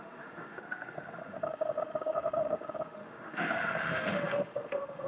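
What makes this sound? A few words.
crowd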